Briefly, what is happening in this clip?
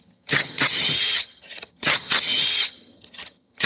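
Cordless impact driver hammering on and spinning out lathe chuck bolts in five short runs, its motor whine rising during each one.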